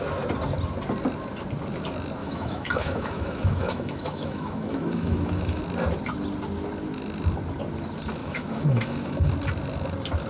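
People eating with their hands: chewing, lip smacks and small clicks of fingers and food against plastic plates, with one sharper click about two and a half seconds in.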